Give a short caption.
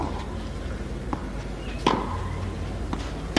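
Tennis ball hit back and forth in a long baseline rally on clay.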